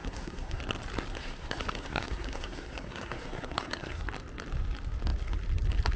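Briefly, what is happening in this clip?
Rain falling on an umbrella overhead, heard as many small irregular drop taps over a steady hiss of rain.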